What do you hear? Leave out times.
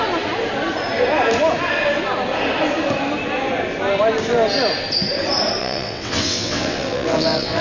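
Rubber dodgeballs bouncing and smacking on a hardwood gym floor again and again, amid indistinct shouting and chatter from players, all echoing in a large gymnasium.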